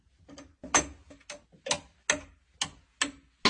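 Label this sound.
clothes hanger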